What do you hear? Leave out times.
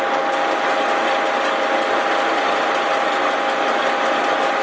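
Milling machine spindle running with a face-milling cutter taking a very light skim cut across a Willys L-134 cast-iron engine block deck: a steady whirring hum with an even, rapid ticking as the cutter touches the surface. The ticking comes from a first pass meant to find the high spots on a deck that is badly out of flat.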